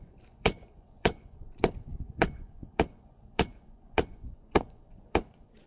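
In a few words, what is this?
hammer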